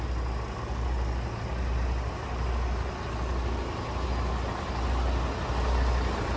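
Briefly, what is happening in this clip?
MAN 33.403 tipper truck's diesel engine idling steadily, with an even low throb.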